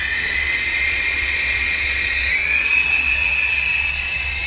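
Syma toy RC helicopter's small electric motor and rotor whining as it is throttled up to take off. The pitch rises at the start, steps up again about two and a half seconds in, and then holds high.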